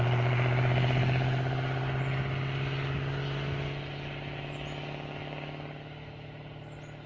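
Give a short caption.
Triumph TR7 V8 rally car's V8 engine running at steady revs as the car drives past and away.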